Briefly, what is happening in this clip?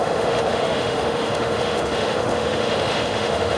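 A boat engine running steadily, heard from on board the moving boat.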